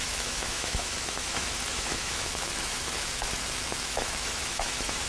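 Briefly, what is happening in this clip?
Steady hiss from a 16mm film soundtrack.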